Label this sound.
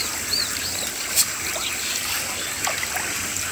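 bird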